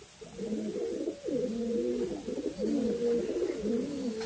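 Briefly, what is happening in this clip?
Domestic pigeons cooing faintly, a steady string of short, low, rising-and-falling coos.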